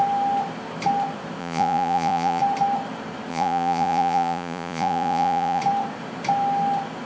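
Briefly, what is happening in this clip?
Morse code sent by hand on a telegraph key: a single steady mid-pitched tone, the transmitter's CW sidetone, keyed on and off in dots and dashes in irregular groups, with faint clicks from the key.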